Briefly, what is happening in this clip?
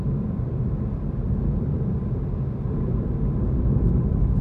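Steady low rumble of a car driving on city streets, heard from inside the cabin: engine and tyre noise.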